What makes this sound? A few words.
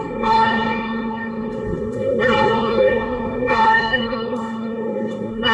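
church bell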